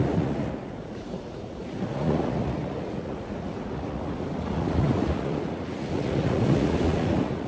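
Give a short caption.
Ocean surf.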